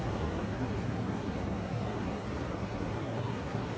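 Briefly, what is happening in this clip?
Surf breaking and washing up a sandy beach: a steady rush of noise with no distinct breaks.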